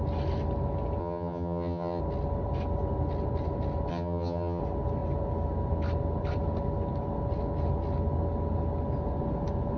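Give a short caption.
Cabin noise inside the Japanese 600 km/h maglev train as it pulls away from standstill and accelerates to about 130 km/h: a steady electrical hum over a rumble, with light clicks and rattles.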